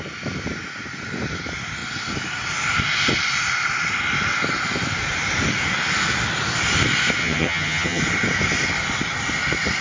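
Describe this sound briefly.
Twin Pratt & Whitney Canada PW530A turbofans of a Cessna Citation Bravo whining at taxi power over a low rushing rumble.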